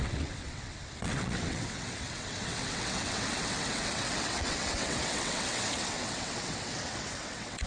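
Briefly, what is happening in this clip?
Aerial fireworks shells bursting with sharp bangs.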